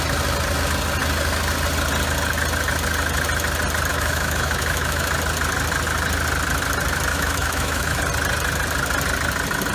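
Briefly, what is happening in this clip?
Restored vintage crawler tractor engine idling steadily at an even speed.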